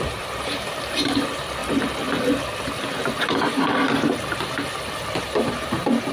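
Oily curry sizzling and bubbling in an aluminium pot, at the stage where its oil has begun to separate, with wet splashes and knocks as potato chunks go in and a wooden spatula works among them. The loudest cluster of splashes and knocks comes about halfway through.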